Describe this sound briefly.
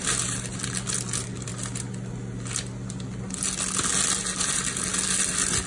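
Crepe batter frying in a nonstick pan, crackling and sizzling in uneven spells, over a faint steady hum.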